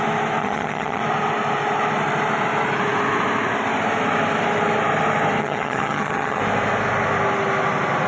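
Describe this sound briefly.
Massey Ferguson tractor's diesel engine running steadily under throttle, driving the hydraulic pump that raises the brick-loaded tipping trolley.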